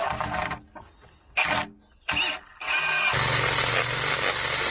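Ryobi 18V cordless drill driving a screw through a metal bracket into a timber beam in short bursts. About three seconds in, a Ryobi cordless chainsaw starts up and runs steadily as it cuts through a thin tree trunk; its chain has lost some sharpness.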